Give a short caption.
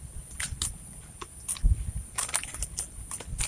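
A person chewing a mouthful of food close to the microphone.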